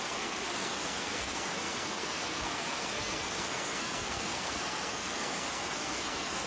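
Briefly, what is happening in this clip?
A small waterfall: water pouring and splashing steadily over rocks.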